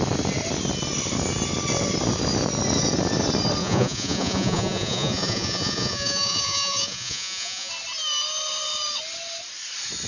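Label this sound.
angle grinder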